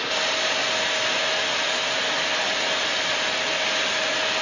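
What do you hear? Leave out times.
Steady whine over a rushing noise from a running aircraft turbine on the flight line.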